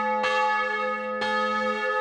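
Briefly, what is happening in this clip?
A single bronze church bell, cast in 2006 by Rudolf Perner of Passau with a strike note of A-flat, swinging and ringing.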